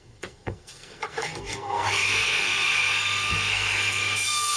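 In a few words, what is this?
mitre saw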